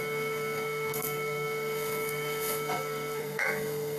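A steady 440 Hz sine test tone played through a solid-state distortion pedal, clipped into a buzzy tone with strong odd-order harmonics. Near the end the harmonics drop away, leaving a clean, pure sine tone, and a sharp click follows. There is also a faint click about a second in.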